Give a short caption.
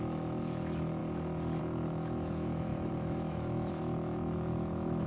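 Small motorboat's engine running steadily at an even speed while the boat is under way.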